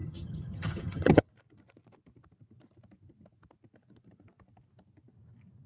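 Typing on a computer keyboard: clicks over a low hum, rising to a louder clatter a little under one and a half seconds in, where the sound cuts off abruptly. After that only faint, scattered clicks remain.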